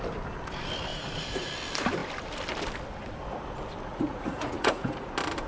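Fishing line whirring off the reel for about a second after a cast, then a few scattered clicks and knocks as the reel is engaged and the rod is set into a boat rod holder, over a low rumble of wind.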